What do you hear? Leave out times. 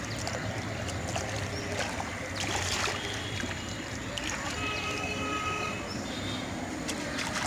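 Water trickling and sloshing as a cast net is drawn out of a pond by hand, with a few louder splashes.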